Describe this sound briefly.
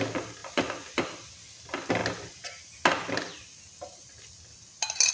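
Steel spoon scraping and clinking on a hot tawa while spreading ghee over a paratha.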